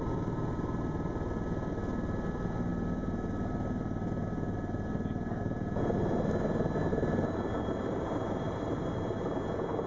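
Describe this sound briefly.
Eurocopter EC130 Ecostar helicopter's turbine and main rotor running, heard loud from inside the cabin as it comes in low over the airfield.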